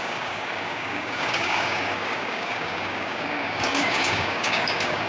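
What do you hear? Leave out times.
Semolina dough dumpling deep-frying in hot oil: a steady sizzle.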